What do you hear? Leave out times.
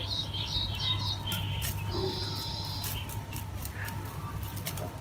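Leafy green sprigs rustling and swishing as they are shaken over a kitten.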